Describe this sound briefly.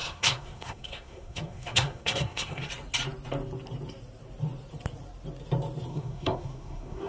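Irregular light clicks and knocks as a rubber drive belt is worked by hand onto the pulleys of a honey extractor, over a low steady hum.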